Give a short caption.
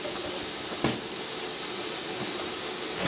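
Standing DR Class 99.23–24 2-10-2T steam locomotive hissing steadily with steam.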